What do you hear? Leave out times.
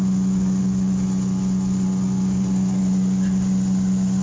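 Evinrude 115 E-TEC two-stroke outboard running at a steady high throttle and holding one pitch throughout, driving the boat at planing speed. Wind and water noise rumble underneath.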